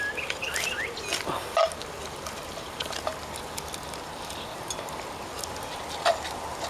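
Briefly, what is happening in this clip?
A knife and wooden fork knocking and scraping against a cast-iron Dutch oven as roast lamb is cut and pulled apart in the pot: a few sharp clinks.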